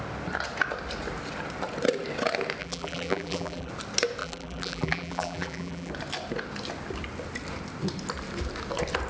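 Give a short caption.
Large dog eating a roast chicken: continuous wet chewing and smacking, with many sharp crunches as it bites through the bird.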